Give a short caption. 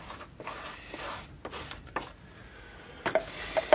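Wooden scabbard pieces rubbed and scraped against the workbench and an abrasive sheet in intermittent stretches, with sharp knocks and clicks of wood being handled and set down.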